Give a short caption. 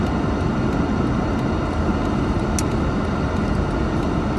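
Inside the cabin of a 1989 Mercedes-Benz 560 SEL on the move: a low, steady rumble of its V8 engine and the tyres.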